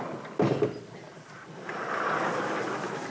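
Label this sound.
blackboard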